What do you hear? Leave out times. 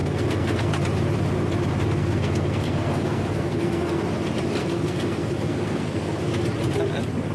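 A 7.5-inch-gauge miniature ride-on train running along its track through a wooden tunnel: a steady, loud drone with a hum, and scattered clicks of the wheels over the rail.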